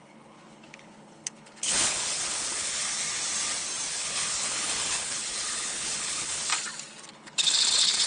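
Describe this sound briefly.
Angle grinder with a cutting disc cutting into a cast-iron PTO-shaft universal-joint yoke.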